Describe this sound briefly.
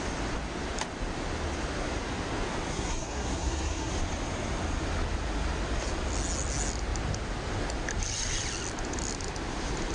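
Steady rushing noise of wind buffeting an action-camera microphone beside a river in spate, with low rumbling gusts and faint high-pitched sounds coming and going.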